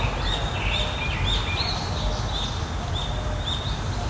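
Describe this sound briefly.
Several wild birds chirping and trilling in short repeated phrases, over a steady low rumble of wind.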